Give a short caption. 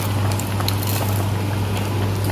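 A steady low hum with faint, scattered light ticks and crackles from a pan of coconut-milk stew as pieces of fried fish are eased into it.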